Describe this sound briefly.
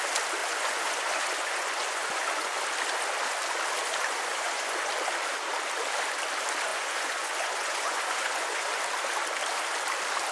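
Small brook rushing steadily, an even wash of running water with no breaks.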